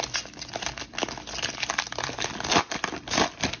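Foil wrapper of a 2019 Panini Prizm football hanger pack being torn open and crinkled by hand: an irregular run of sharp crackles and rustles.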